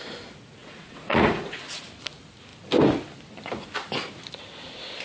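Car doors being handled: two solid door thumps about a second and a half apart, followed by lighter clicks of the latch and handle.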